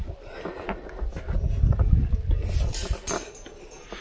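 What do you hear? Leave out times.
Footsteps going down steel stairs, a mesh walkway and a checker-plate ladder, with scattered clicks and knocks of shoes on metal.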